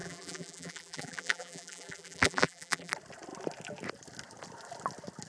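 Underwater ambience: a steady low hiss full of scattered crackling clicks, with a few sharper, louder clicks about two to two and a half seconds in.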